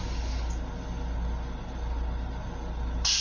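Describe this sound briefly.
Steady low rumble of a Long Island Rail Road M7 electric railcar running, heard inside its restroom, with two bursts of hissing.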